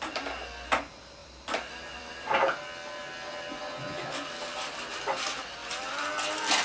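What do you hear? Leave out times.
Plastic toy garbage truck being handled, with clicks and knocks of plastic parts.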